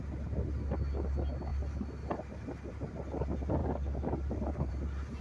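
Motorboat under way on open sea: wind buffeting the microphone over a steady low rumble, with bow spray splashing and hissing along the hull.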